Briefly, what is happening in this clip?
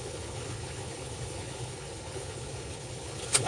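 Range Rover engine running under load as it climbs a steep muddy slope, a steady low rumble.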